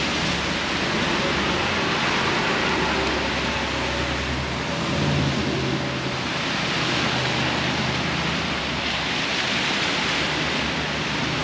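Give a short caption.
Heavy rain pouring steadily on a city street, with a low drone of traffic underneath.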